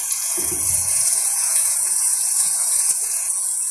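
Tomato-onion masala frying in oil in a metal kadai, giving a steady, even, high-pitched sizzle.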